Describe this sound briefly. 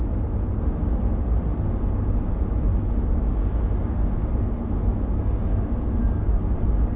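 Powder-coating spray booth running: its air extraction and the powder spray gun's air make a steady low rumble that does not change.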